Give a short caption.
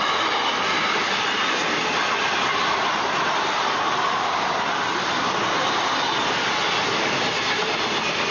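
Container wagons of a long intermodal freight train rolling past at speed: a steady rumble of steel wheels on the rails.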